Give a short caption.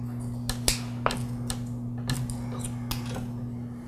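Crimping pliers and insulated spade connectors handled and squeezed onto switch wires.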